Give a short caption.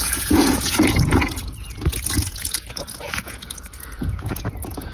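Carp bait being made up in a bucket: liquid and small seeds poured from a plastic jar onto soaked tiger nuts.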